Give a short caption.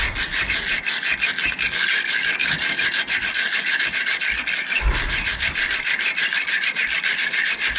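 Wire bristles of a battery-terminal cleaning brush scraping inside a battery cable clamp as it is twisted back and forth in quick strokes, cleaning corrosion off the clamp's contact surface.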